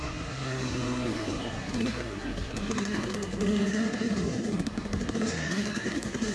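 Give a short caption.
Yamaha YZ250X two-stroke dirt bike engine, revving up and backing off again and again under hard riding, with clatter from the bike.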